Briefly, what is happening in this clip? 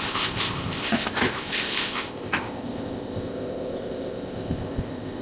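Semi-automatic strapping machine running with a steady motor hum.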